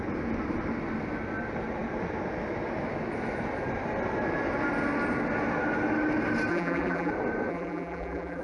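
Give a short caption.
ČSD class 451 electric multiple unit pulling away from the station and running past close by: wheels rolling on the rails under a faint steady electric whine.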